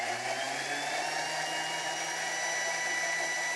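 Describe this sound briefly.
A few knocks and clicks as the Thermomix bowl and lid go back into place, a short run of keypad beeps.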